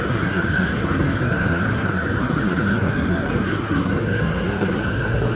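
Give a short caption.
Propane weed-burner torch (Weed Dragon) burning steadily as it chars a pine board.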